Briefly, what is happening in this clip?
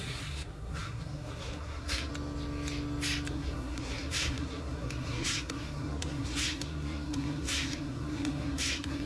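Dairy milking machines running.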